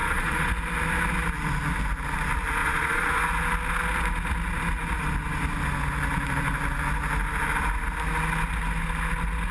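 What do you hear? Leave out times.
Racing kart engine running hard, recorded by a camera on the kart, over a loud rushing of wind.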